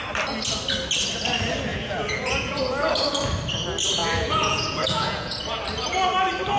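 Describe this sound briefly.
A basketball being dribbled on a hardwood court in an echoing gym, amid the voices of players and spectators, with a couple of brief high squeaks.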